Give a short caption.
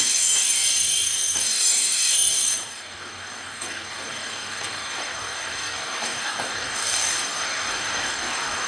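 Railway wheels squealing on the rails in shrill, ringing bursts.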